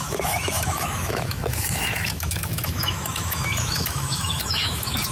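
Grilled crab shells cracking and snapping as they are broken open by hand, a run of small irregular clicks.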